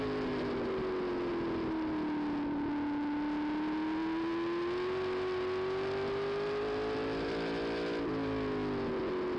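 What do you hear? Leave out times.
Race car engine heard from a camera on board the car while it laps an oval.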